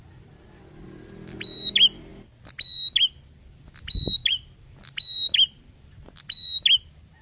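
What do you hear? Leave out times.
Ashy tailorbird calling repeatedly.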